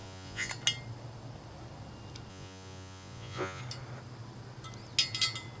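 Small metal clicks and clinks of a hex key working set screws inside a wheel's center bore: two clicks about half a second in, a brief scrape near the middle, and a quick run of clinks about five seconds in.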